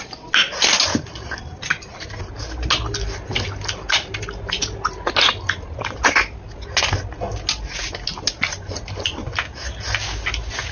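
Close-up eating of cooked snails in the shell: many short, sharp clicks and smacks at irregular intervals as the snails are sucked out and chewed.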